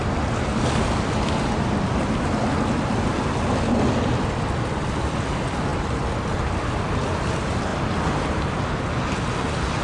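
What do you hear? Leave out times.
Steady outdoor wash of wind and small waves at the water's edge.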